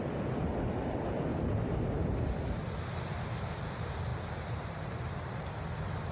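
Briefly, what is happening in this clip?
Waves from a rough sea breaking and washing on the shore in a steady rushing noise, with wind rumbling on the microphone.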